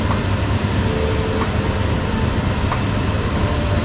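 Steady rushing hum of a kitchen range-hood extractor fan running over a lit gas burner.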